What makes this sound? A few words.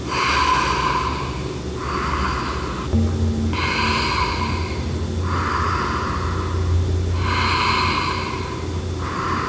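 breathing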